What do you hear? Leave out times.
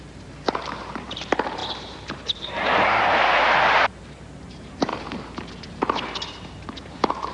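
Tennis rallies.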